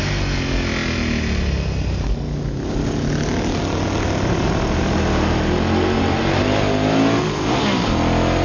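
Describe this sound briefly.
Engine of a Ducati-powered classic racing sidecar at race speed, heard from on board with steady wind rush. The revs are held high on the straight.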